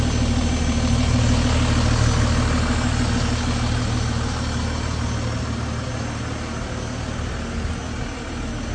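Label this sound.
truck engine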